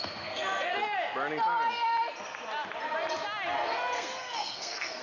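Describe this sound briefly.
Live basketball game sound in a gym: the ball bouncing on the hardwood court, sneakers squeaking, and indistinct calls from players and spectators, echoing in the hall.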